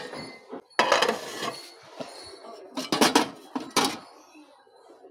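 Metal pots clanking against one another as they are lifted and handled from a stack, in four short bursts of clattering.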